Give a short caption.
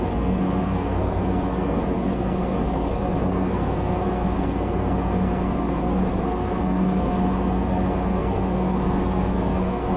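Light rail train running at a steady speed, heard from inside the driver's cab: an even rumbling run with a steady hum of several constant tones.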